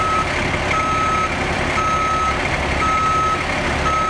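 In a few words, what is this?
backup alarm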